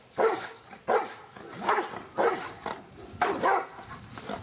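Giant Schnauzer barking repeatedly during Schutzhund protection work, about two short barks a second.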